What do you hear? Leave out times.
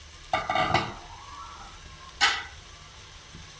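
Metal spoon stirring black chickpeas in a metal pot, scraping and clinking against the pot.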